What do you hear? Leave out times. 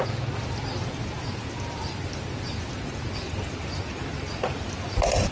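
Baby black apple snails feeding: faint, scattered tiny clicks and crackles over a low steady hum.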